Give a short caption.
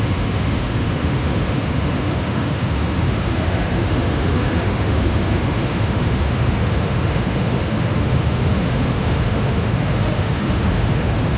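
Steady din of a running rice-mill paddy cooker plant with steam venting: a constant high hiss over a low rumble, with a faint steady hum.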